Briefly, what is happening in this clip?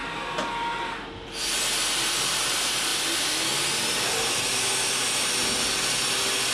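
Haas VF-3 CNC vertical mill.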